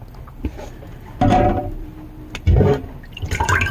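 A few short, quiet clatters and rustles of grapes being handled and sorted at a kitchen sink, with a sharp click about two and a half seconds in.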